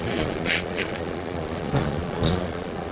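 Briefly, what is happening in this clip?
Running sound of an Eizan Electric Railway electric car with nose-suspended traction motors, a steady rumble as it rolls along the line.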